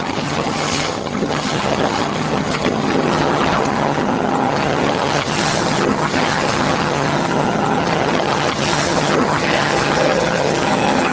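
Wind buffeting the microphone over the rush and splash of sea water against a sailing canoe's hull as it drives through choppy waves.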